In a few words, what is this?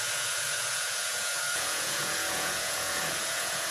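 electric drill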